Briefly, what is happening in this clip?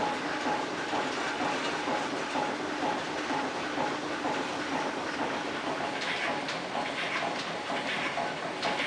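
Ammunition production machinery running, with a dense, continuous metallic clatter of brass cartridge cases being handled and a faint steady hum underneath.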